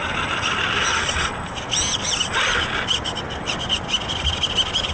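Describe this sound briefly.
Redcat Gen9 1/10-scale RC trail truck's electric motor and gears whining as it crawls, the pitch rising and falling with the throttle.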